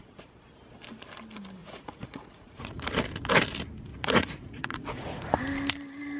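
A knife blade is scraped hard three times along a fire-starter rod, striking sparks onto a tissue to light a campfire. It is followed by a short steady hum with a sharp click.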